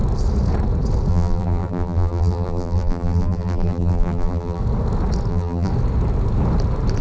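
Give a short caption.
Heavy wind noise buffeting the camera's microphone on a fast bicycle descent: a loud, steady rumble.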